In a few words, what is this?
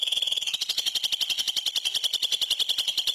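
leafbird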